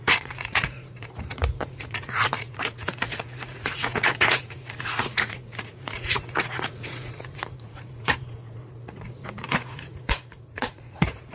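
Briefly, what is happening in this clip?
Plastic VHS cassette sleeves and DVD cases being handled: picked up, turned over and set down, with irregular sharp clicks and knocks of plastic and short bursts of rustling. A faint steady low hum runs underneath.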